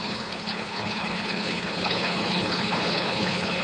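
Steady hiss and hum of an open space-to-ground radio channel between transmissions, with no voice on it.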